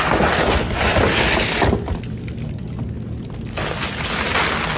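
Paper rustling and crinkling as tissue paper wrapping is pulled and unfolded off an item, easing off for a moment about two seconds in before starting again.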